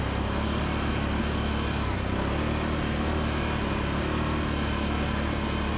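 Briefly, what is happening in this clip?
Can-Am Renegade 1000 ATV's V-twin engine running steadily as it rides along a dirt trail.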